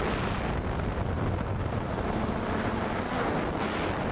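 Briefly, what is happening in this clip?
DJI Phantom quadcopter's motors and propellers running in flight, a steady buzzing hum that steps up and down in pitch several times, with wind rushing over the onboard camera's microphone.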